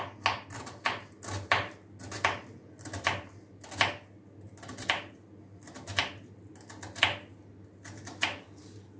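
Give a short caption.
A kitchen knife slicing a peeled onion into thin slices on a wooden cutting board: each cut ends in a sharp tap of the blade on the board.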